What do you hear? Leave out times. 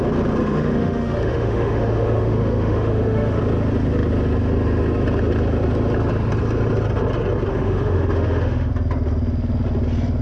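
Suzuki Eiger 400 ATV's single-cylinder four-stroke engine running steadily under load as it pushes snow with a front plow blade. Its pitch steps up and down a few times with the throttle.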